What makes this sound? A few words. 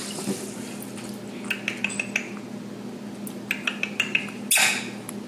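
conure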